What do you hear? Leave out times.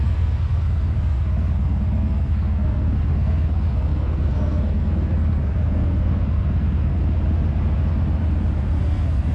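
Motorcycle engine running steadily at low revs.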